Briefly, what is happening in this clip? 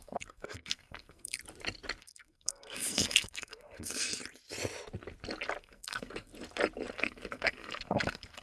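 Close-miked eating.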